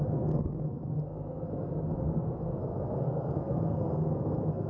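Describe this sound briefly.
Electric skateboard's wheels rolling over an asphalt road: a steady loud rumble.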